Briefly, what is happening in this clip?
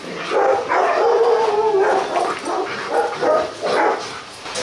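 Rottweilers barking, very loud, in rapid runs of short barks.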